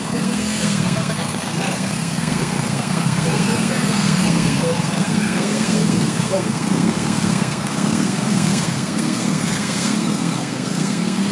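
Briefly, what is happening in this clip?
Motorcycle engines running and revving, rising and falling, over the steady rush of floodwater pouring across a road.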